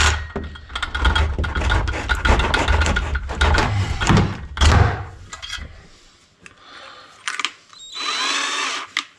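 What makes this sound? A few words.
cordless drill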